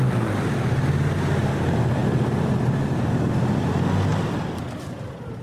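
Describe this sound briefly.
Airboat engine and propeller running steadily.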